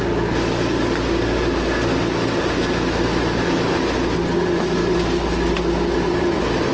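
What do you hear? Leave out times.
Steady, loud hum of commercial kitchen machinery.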